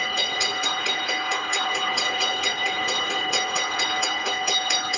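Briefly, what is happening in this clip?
Dutch level-crossing warning bells ringing in a fast, steady, even rhythm while the barriers are down, signalling that a train is coming.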